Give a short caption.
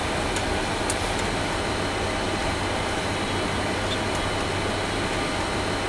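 Steady flight-deck noise of a Boeing 747-400 freighter slowing and taxiing off the runway after landing: an even rush with a low hum and a few steady whining tones, with occasional faint clicks.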